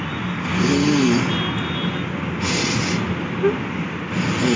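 Kapalbhati breathing: forceful exhalations of air through the nose, three short rushing puffs about two seconds apart. Steady city traffic runs underneath.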